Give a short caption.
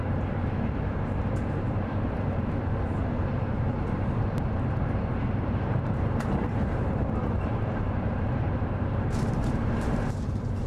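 An ETR 500 Frecciarossa high-speed train running at close to 300 km/h, heard inside the carriage as a steady low rumble and rush of running noise.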